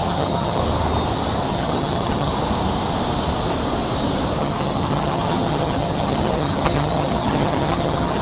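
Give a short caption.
Insects chirring in on-and-off spells over a steady low rumble.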